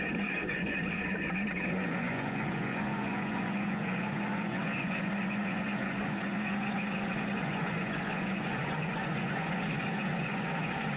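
Polaris RZR side-by-side's engine heard from inside the cab over rattling and tyre noise on a dirt track. The engine note drops about one and a half seconds in as the car slows for a turn, holds steady, then climbs again near the end as it accelerates away.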